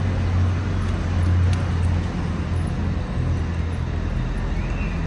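A steady low engine hum, like a motor vehicle running, loudest for the first two seconds, with a faint high chirp about five seconds in.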